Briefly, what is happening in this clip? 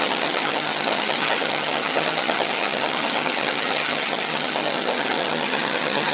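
Stone-crushing plant running.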